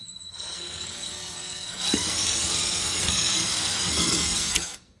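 Cordless drill with a 1/8-inch bit drilling a pilot hole into a kayak hull through the end hole of a metal gear track. It runs slower for about two seconds, then speeds up, higher and louder, for about three seconds before winding down and stopping. A short knock comes near the end.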